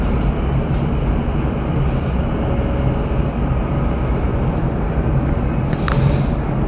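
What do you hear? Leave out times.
Running noise inside a moving train: a steady low rumble of wheels on rails.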